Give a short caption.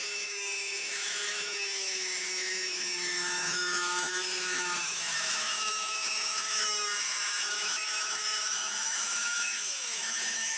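Handheld rotary tool's motor whining as its small abrasive cut-off disc grinds a slot through a steel ring, with a hissing grind over the whine.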